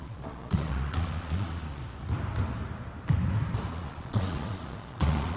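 Basketballs bouncing on a hardwood gym floor: about seven sharp, irregularly spaced bounces of dribbling.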